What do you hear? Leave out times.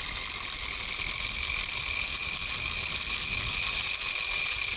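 Corded electric chainsaw running continuously while cutting through the upper branches of a tree. Its steady high whine shifts pitch several times as the chain loads up in the wood and frees again.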